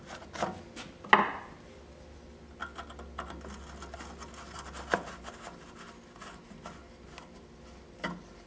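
Plastic air filter cover on a small Briggs & Stratton engine being seated by hand and its centre screw turned with a screwdriver: scattered light clicks, taps and rubbing, with the sharpest knock just under one and a half seconds in.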